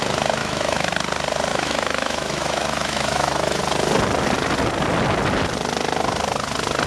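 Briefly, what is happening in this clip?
MBB/Eurocopter BK 117 twin-turbine rescue helicopter settling from a hover onto its helipad, its main rotor chopping and turbines running.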